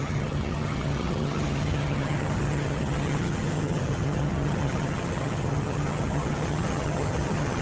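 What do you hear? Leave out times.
Sea surf washing and surging against the base of a rock cliff, with wind rumbling on the microphone.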